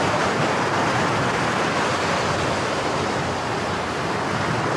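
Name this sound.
sea waves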